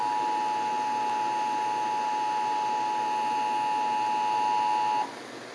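Emergency Alert System attention signal, the steady two-tone alert heard through a television speaker, which cuts off about four and a half seconds in. It announces that an emergency voice message follows, here a severe thunderstorm warning.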